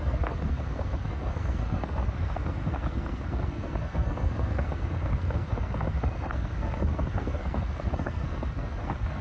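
9-inch Massey high-velocity desk fan running steadily, its airflow blowing on the microphone as a low, even wind noise with small irregular crackles.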